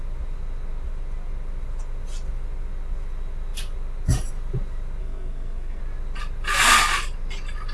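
Police radio scanner feed idling between transmissions: a steady hum with a few faint clicks. A short burst of static comes about six and a half seconds in and another near the end as the next transmission keys up.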